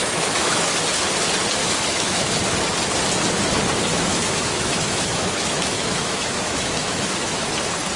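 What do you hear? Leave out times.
Steady rain: an even, unbroken hiss with no pauses or single loud events.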